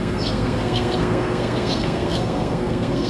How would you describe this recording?
Birdsong, Traffic Sound, Small village, Crowing sound, Zoom H2n MS +XY